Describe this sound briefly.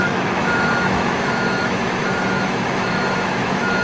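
Johnston RS655 street sweeper running while its rear hopper is lowered.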